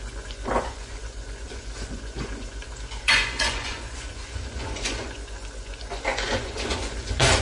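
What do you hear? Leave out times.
Dishes and kitchen utensils clanking on a glass-top stove as a fried turnover is plated and a jar is set down: about six separate knocks and clinks.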